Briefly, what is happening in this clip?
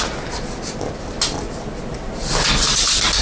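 A pug's claws clicking and scratching on a hardwood floor: scattered quick taps.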